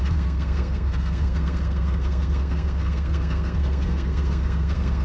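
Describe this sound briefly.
Log truck's engine held at raised revs to drive the hydraulic side loader.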